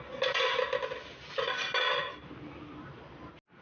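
A metal utensil scrapes and clanks against a metal cooking pot in two short bursts as a leaf-wrapped bollo is lifted out of the pot.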